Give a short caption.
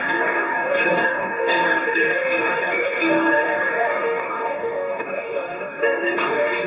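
Cowbells on a grazing herd of cattle, clanking and ringing irregularly as the cows move. Many bells of different pitches overlap.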